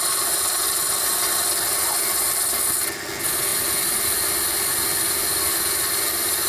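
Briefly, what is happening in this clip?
Metal lathe running with a boring bar cutting the bore of a cast iron cylinder casting: a steady scraping hiss.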